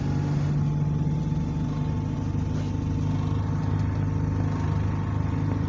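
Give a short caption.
Bus engine heard from inside the passenger saloon, running steadily under way.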